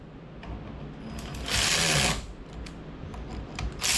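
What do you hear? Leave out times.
Hand-held power tool running the cam phaser bolts down, four short bursts separated by brief pauses with light clicks of handling, as the phaser bolts are snugged up.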